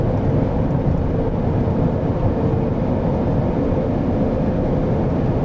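Steady road and wind noise inside a Chevy pickup's cabin at highway speed, about 70 mph: a constant low rumble of the freshly trued tires on pavement, with a faint steady hum above it.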